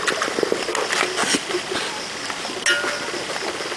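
Scattered light clicks and taps, with one sharp clink about three seconds in that rings briefly.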